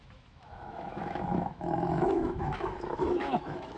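Recorded tiger roar played from a tiger statue at a mini-golf hole: a long, rumbling growl with a short break a little before the middle.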